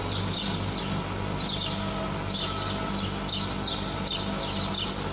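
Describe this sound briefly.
Small birds chirping.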